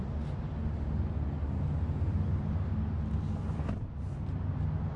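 Steady low hum of an idling car engine, with a single sharp click about four seconds in.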